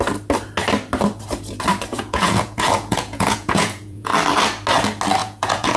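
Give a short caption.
A spoon scraping and knocking food out of takeaway containers onto a plate, in a quick irregular run of short scrapes and clicks.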